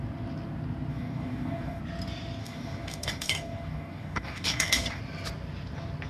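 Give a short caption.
Light metallic clinks and taps from metal brake parts or hand tools being handled, in three small clusters.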